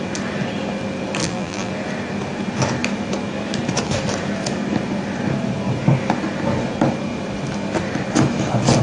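Fingernails scratching and picking at a plastic-wrapped cardboard phone box, making faint crinkles and scattered small clicks, with a few sharper ticks in the second half.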